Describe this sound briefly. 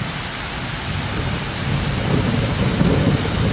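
Rain falling steadily through a thunderstorm.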